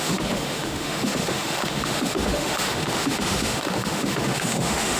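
Small waves lapping and slapping against a Hobie Compass kayak's polyethylene hull as scattered, irregular light ticks over a faint hiss of wind and water.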